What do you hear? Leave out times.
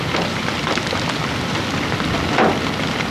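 Strong wind blowing over a cornfield and across the camcorder's microphone: a steady hiss with scattered sharp crackles and pops.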